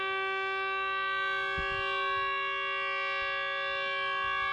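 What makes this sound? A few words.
siren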